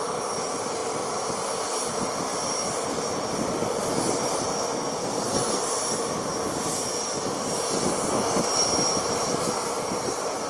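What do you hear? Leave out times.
Boeing F/A-18F Super Hornet's twin General Electric F414 turbofan engines running at low power while taxiing, a steady jet rumble with a thin high whine that swells and fades.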